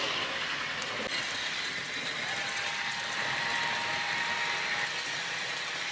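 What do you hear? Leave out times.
TT:120 model Gresley A4 Pacific with a coreless motor running along the layout track: a steady rushing rattle of small wheels on rail.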